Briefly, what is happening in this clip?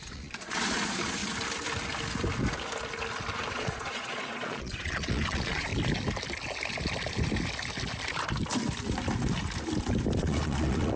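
Water running from a garden hose into plastic barrels and 5-gallon buckets, splashing as they fill, broken by a few abrupt cuts.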